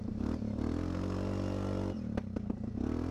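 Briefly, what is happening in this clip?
Linhai 400S Dragonfly ATV's single-cylinder engine running under way through a cheap fake Akrapovic aftermarket exhaust, loud and steady.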